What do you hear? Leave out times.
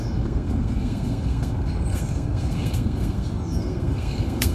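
Birds chirping now and then over a steady low rumble.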